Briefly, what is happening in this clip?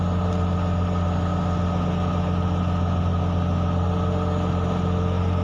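Fishing boat's engine running steadily at sea: an unchanging low drone with a few steady higher tones over it.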